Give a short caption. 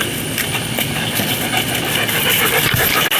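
Crackling and rustling of dry grass and wood with many sharp snaps as a rough collie mouths and chews a stick.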